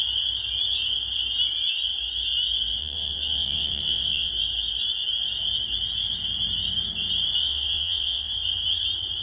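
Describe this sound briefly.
Dense chorus of spring peepers: many high, short, rising peeps overlapping without a break.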